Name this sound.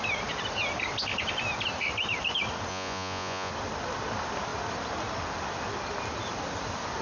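warbler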